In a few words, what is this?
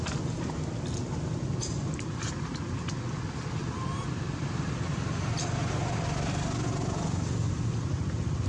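background noise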